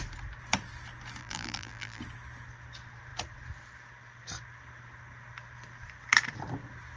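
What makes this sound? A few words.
handling noise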